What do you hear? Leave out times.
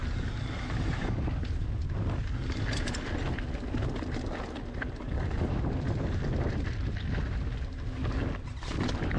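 Wind buffeting the camera microphone during a fast mountain bike descent of a flow trail, a steady low rumble with scattered clicks and rattles from the riding.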